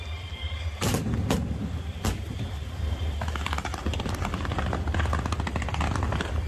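Fireworks display: three loud booms of bursting shells between about a half and two seconds in, then dense rapid crackling and popping as many shots fire together, over a steady low rumble.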